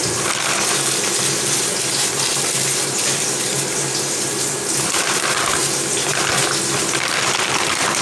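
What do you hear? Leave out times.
Dried taro leaves being pulled out of a plastic bag and dropped into a pot: crinkling plastic and crackling dry leaves in irregular bursts.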